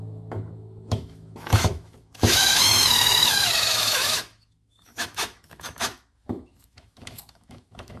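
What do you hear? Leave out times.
Cordless drill with a driver bit running screws into a metal electrical box cover plate.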